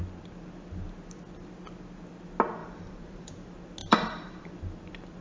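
Two Chess.com piece-move sounds, sharp clicks with a short ring, about a second and a half apart, with a few faint mouse clicks between them.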